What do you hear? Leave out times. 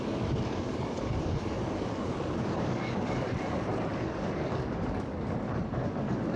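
Caterpillar D7E diesel-electric crawler dozer running steadily as it pushes earth, with the clatter of its tracks.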